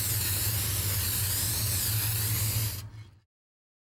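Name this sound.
aerosol spray can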